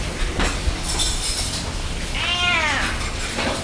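A domestic cat meows once, a single call that rises then falls in pitch, about two and a half seconds in. A short sharp tap sounds about half a second in.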